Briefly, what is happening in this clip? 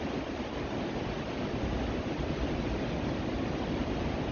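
Steady outdoor wind and road noise buffeting the microphone.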